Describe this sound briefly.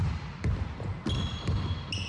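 A basketball bouncing again and again on a hardwood gym floor as it is dribbled, with short high squeaks of sneakers on the court between the bounces.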